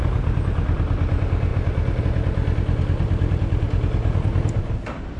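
Motorcycle engine running at low revs with a fast, even exhaust pulse as the bike rolls slowly, dropping to a quieter idle about four and a half seconds in. A sharp click comes shortly after.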